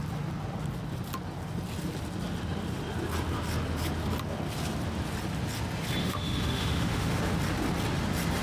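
Long kitchen knife slicing the spiky rind off a jackfruit, with rubbing and scraping and a few sharp clicks of the blade on the wooden board, over a steady low background hum.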